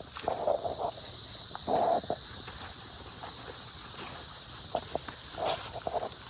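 Dogs playing on grass, with short scuffs and rustles of paws and footsteps, the loudest about one and a half seconds in. Under them runs a steady high-pitched drone of insects.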